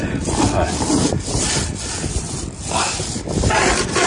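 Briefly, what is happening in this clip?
Paint roller rubbing back and forth over a boat hull, spreading thick, creamy resin paint in uneven rolling strokes.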